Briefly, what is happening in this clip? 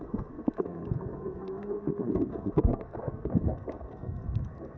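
Muffled underwater noise heard through a camera held below the surface: irregular sloshing and gurgling with frequent knocks and bumps, over a faint steady hum.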